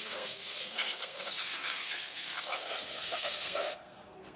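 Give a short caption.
Loud, steady hiss of a compressed-air siphon solvent spray gun blasting a transmission clutch drum clean, flickering as the jet plays over the part.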